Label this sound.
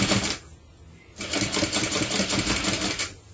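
sewing machine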